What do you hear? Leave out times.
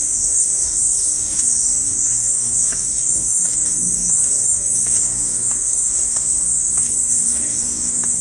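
Cicadas droning in a steady, high buzz.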